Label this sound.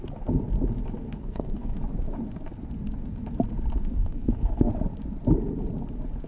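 underwater water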